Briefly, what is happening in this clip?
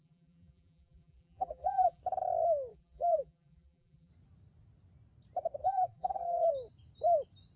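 Spotted dove cooing.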